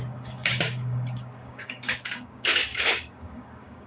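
Plastic Lego bricks clicking and clattering against each other and the countertop as a brick is handled and set onto a wheeled base, a string of sharp clicks with the loudest pair about two and a half seconds in.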